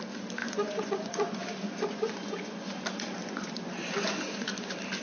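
Glue-and-borax slime being squeezed and kneaded by hand in a plastic cup, giving many small irregular sticky clicks. The slime is nearly set.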